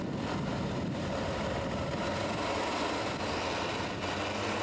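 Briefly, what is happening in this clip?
Tatra 813 trial truck's air-cooled V12 diesel running steadily as the truck crawls over rough sandy ground.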